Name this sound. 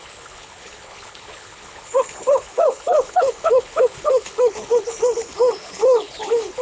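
bird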